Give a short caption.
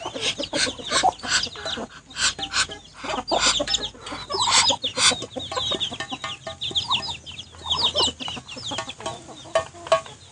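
Chicks peeping steadily in short, high, falling chirps over low clucking from the adult chickens.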